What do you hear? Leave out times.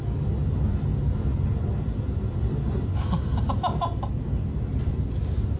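Line 4 subway train running, a steady low rumble heard from inside the car.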